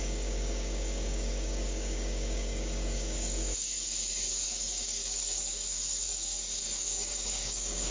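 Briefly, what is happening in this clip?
A torch opening a hole in a stainless steel exhaust Y-pipe over a steady electrical hum.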